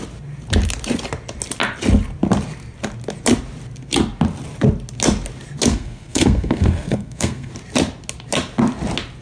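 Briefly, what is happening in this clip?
A large batch of thick, glossy white borax-activated slime kneaded, pressed and stretched by hand in a plastic tub, giving many irregular sharp clicks and pops.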